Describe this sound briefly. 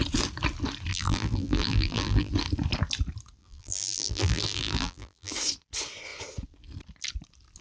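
Close-miked biting and chewing of sauce-coated fried chicken drumsticks: irregular crunches, mouthful after mouthful, with short pauses between bites.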